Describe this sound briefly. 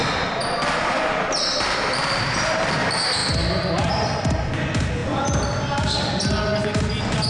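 Basketball being dribbled on a hardwood gym floor, with players' and spectators' voices echoing in the hall.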